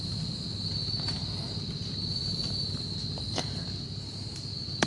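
A steady, high-pitched insect trill runs throughout, with a few faint rustles and one sharp click near the end.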